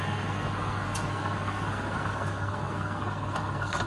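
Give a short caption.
Wood lathe running steadily with a low hum and an even rushing noise as the palm-wood piece spins while it is sanded and burnished by hand.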